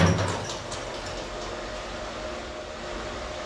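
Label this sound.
forklift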